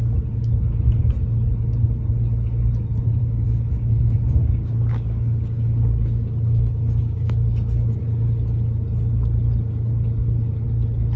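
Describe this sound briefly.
Steady low hum of an engine running at idle, with a few faint ticks.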